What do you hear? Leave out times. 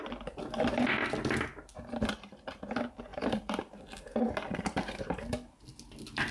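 Cellophane-wrapped lollipops crinkling and clattering as they are tipped out of a clear plastic jar onto a wooden tabletop. The sound comes in uneven bursts of rustling with sharp clicks.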